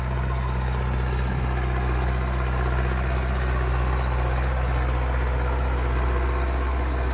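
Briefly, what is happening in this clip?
Zetor 6211 tractor's diesel engine running steadily under load while pulling a mounted plough through the soil.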